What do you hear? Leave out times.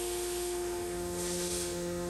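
YXZNRC F280 flybarless RC helicopter's dual brushless direct-drive motors and rotors whining at a steady pitch at head speed.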